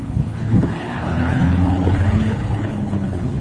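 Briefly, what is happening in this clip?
Rally car engine accelerating hard through the gears as the car passes.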